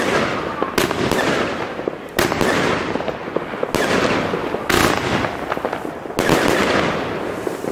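Funke Kamuro fireworks battery firing its shots: sharp bangs, singly or in close pairs, about every second or so. Each bang is followed by a long fading hiss as the trailing stars burn out. The last bang comes about two-thirds of the way through, and the hiss dies down after it.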